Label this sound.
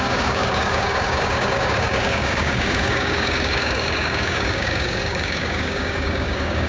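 truck engine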